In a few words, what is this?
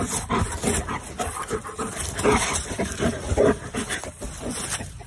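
dog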